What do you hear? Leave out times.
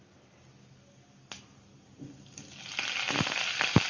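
Fresh curry leaves hitting hot oil with cumin seeds during a tadka (tempering), spluttering.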